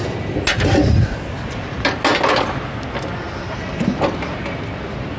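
A few faint, sharp knocks over low indoor room noise: one about half a second in and a quick cluster around two and a half seconds in, like tennis balls bouncing on a hard court.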